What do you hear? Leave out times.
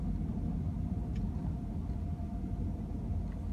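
Airbus A320 cabin noise on the landing rollout: a steady low rumble of the wheels on the runway, with a steady engine hum and whine over it, heard from a seat inside the cabin.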